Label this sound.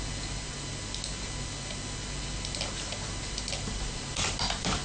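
computer keyboard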